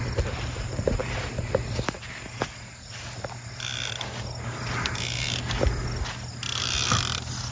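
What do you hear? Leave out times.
Crickets chirping steadily in a high, even pulsing drone, with scattered small clicks and rustles of handling.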